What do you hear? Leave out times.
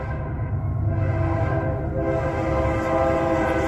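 Union Pacific freight locomotive sounding its multi-note air horn for the grade crossing, with two short breaks.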